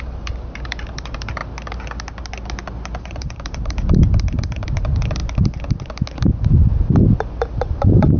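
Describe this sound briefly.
A spoon stirring a drink in a camping mug: a long run of quick, light clinks, with a few dull knocks of the mug and pot being handled.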